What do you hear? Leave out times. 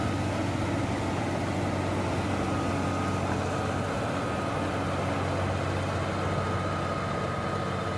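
Caterpillar 140B motor grader's diesel engine running steadily as it pushes gravel with its blade, growing louder as the machine comes close.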